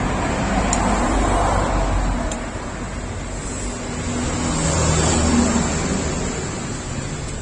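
A few light clinks of a metal spoon against a ceramic plate while eating, over steady background noise that swells twice.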